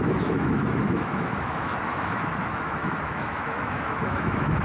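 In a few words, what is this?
wind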